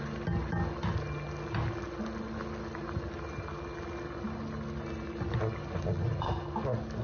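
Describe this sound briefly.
Beef in oyster sauce sizzling in a nonstick wok as a wooden spatula stirs and scrapes through it, with a number of sharp knocks of the spatula against the pan.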